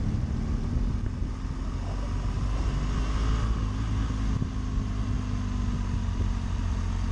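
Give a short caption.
BMW GS adventure motorcycle engine running at a steady cruising pace, with wind rumbling on the microphone.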